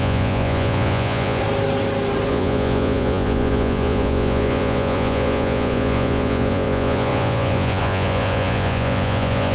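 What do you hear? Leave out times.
Belarus MTS-50/52 tractor's four-cylinder diesel running steadily under working load, heard from the driver's seat, while it drives a rotary drum mower through hay grass.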